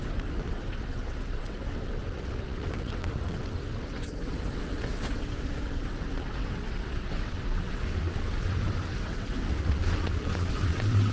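Road traffic on a city street: a motor vehicle's engine running close by, its deep hum growing louder in the second half.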